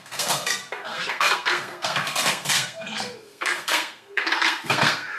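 Dishes and cutlery clinking and clattering as they are handled and set down, a run of short sharp knocks.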